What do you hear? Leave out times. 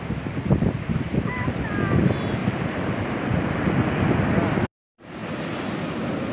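Ocean surf breaking and washing up a sandy beach, with wind on the microphone.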